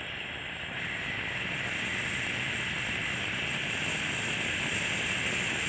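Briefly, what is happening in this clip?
A butane and compressed-air swirl-injector burner firing inside a quartz tube: a steady rushing hiss of gas jets and swirling flame.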